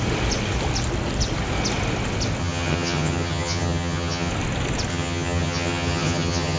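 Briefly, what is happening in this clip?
Steady trickling of running water.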